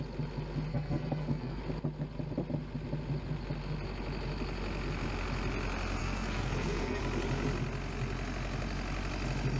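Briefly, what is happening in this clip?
International Harvester 845XL tractor's diesel engine running as it pulls a meadow harrow.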